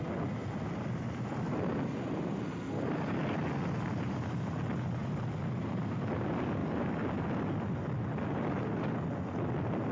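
Steady wind rushing over a helmet-mounted phone microphone on a Bajaj Pulsar 150 motorcycle riding at speed, with the single-cylinder engine running beneath it.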